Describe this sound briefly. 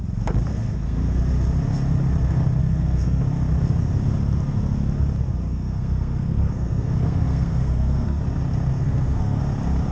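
CFMOTO UForce side-by-side's engine running steadily as it drives along a dirt trail: a low drone.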